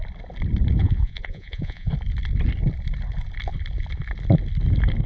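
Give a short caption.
Underwater sound as heard by a camera moving through the water: a low, churning rumble of water with many scattered sharp clicks and crackles.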